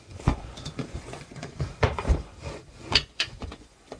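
Wooden slats of a caravan sofa-bed base knocking and clattering as the seat is pulled out and converted into a bed: about half a dozen sharp wooden knocks, the loudest between about one and a half and three and a half seconds in.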